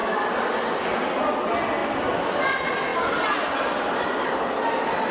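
Indistinct chatter of people's voices echoing in a large underground pedestrian underpass, a steady wash with no clear words.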